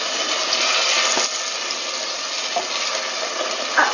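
Tomato masala sizzling in a clay handi while a wooden spatula stirs fried kebabs through it, with a few light knocks of the spatula against the pot.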